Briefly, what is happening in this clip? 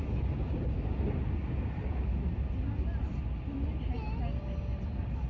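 Keihan Railway train running at speed, heard from inside the passenger car.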